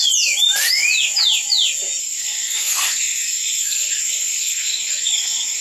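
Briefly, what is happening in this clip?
Outdoor night chorus: a steady high insect trill with repeated runs of quick chirping calls. A few sharp clicks of pool balls being struck come through.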